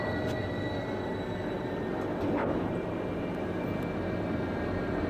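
Electric tram stopped at the platform, its electrical equipment giving off a steady high whine over street noise, the tone having just settled from the falling pitch of its braking. A brief louder sound comes a little under two and a half seconds in.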